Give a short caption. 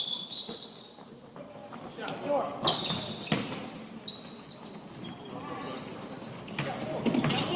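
Basketball game on a hardwood court: the ball bouncing, sneakers squeaking on the floor, and players' indistinct calls and shouts.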